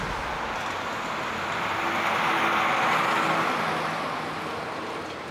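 A car passing by on a street, its tyre and engine noise growing, loudest about two and a half seconds in, then fading away.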